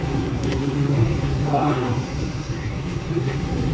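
Steady low traffic rumble from a nearby street, with a few indistinct voices around the middle.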